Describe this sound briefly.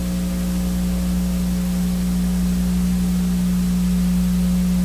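Steady electrical mains hum.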